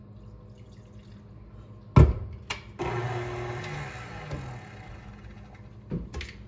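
A loud clunk about one and a half seconds in, then a KitchenAid Classic Plus tilt-head stand mixer runs for a few seconds, whirring and sloshing through a thin batter of milk, eggs and flour. It fades out near the end, followed by a couple of light knocks.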